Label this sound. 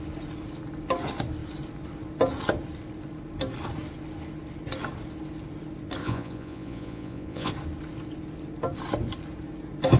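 wok stirring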